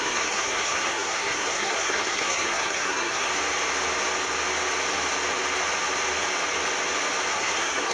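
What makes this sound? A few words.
lathe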